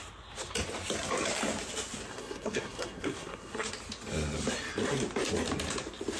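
Cardboard box of a domino set being handled and opened by hand, its flaps and packaging giving irregular rustles and clicks.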